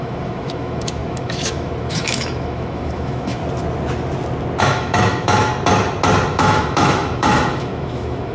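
A few light clicks, then a run of about eight sharp, evenly spaced taps with a short ring to each, about three a second, as the barrel is worked out of a flintlock longrifle's stock.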